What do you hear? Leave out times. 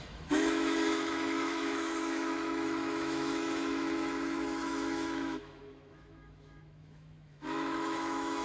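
Union Pacific Big Boy 4014's steam whistle sounding a chord of several notes in two long blasts, a short one and a final long blast, the grade-crossing signal pattern.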